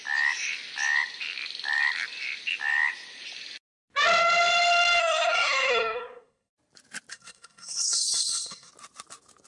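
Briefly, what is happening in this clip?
A succession of different animal calls, changing abruptly from one to the next.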